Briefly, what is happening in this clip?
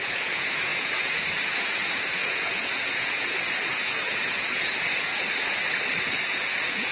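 Steady rush of running water from a hose and the wet rock channel as a sluice mat is rinsed out over a gold pan, even and unbroken throughout.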